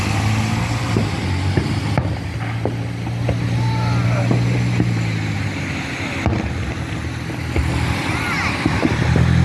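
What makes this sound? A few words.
fireworks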